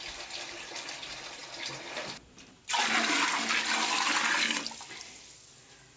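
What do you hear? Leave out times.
A big aluminium pot of herb soup bubbling as it simmers.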